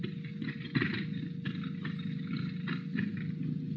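Steady low hum with faint, irregular clicks and crackle: the background noise of an old film soundtrack between lines of narration.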